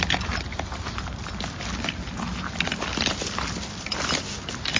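Footsteps crunching on a gravel path, an uneven run of short crunches.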